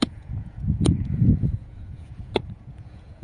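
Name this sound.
knocks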